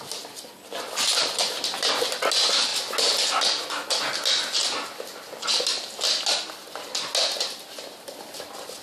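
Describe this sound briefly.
A litter of young puppies and their American Staffordshire terrier mother at play: the puppies yip and whimper in bursts, mixed with short sharp clicks and scuffles on a hardwood floor.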